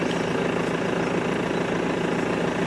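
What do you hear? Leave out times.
A vehicle engine idling steadily.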